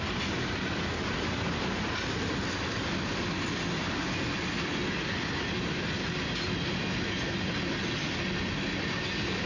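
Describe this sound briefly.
Freight cars (covered hoppers, boxcars and tank cars) rolling past, with a steady rumble and clatter of steel wheels on the rails.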